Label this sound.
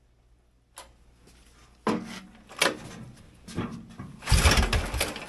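recoil starter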